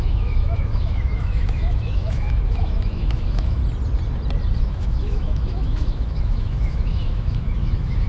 Pedios Areos, park, Athen - ambience, traffic drone
park ambience, distant traffic roar, omnipresent in Athens, heard on top of an abandoned fountain.
(Sony PCM D50, DPA4060)
Athina, Greece